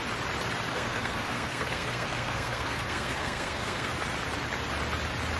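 Steady rain falling, an even hiss with no single drops standing out.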